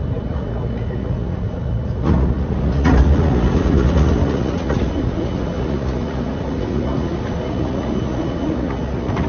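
MRT train doors and platform screen doors sliding open, with a sharp knock about three seconds in, over the steady hum of the train standing at the platform. Passengers' footsteps and bustle follow as people get off and on.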